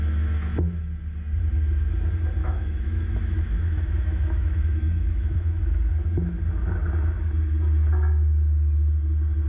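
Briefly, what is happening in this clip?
Heavy machinery running steadily while a diving stage is lowered toward the water: a loud, deep rumble with a faint steady hum above it and a few light knocks.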